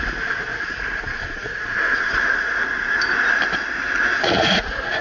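Snowboard sliding over packed snow, a steady hissing scrape mixed with wind rushing across the camera microphone. A short, louder burst of scraping noise comes about four seconds in.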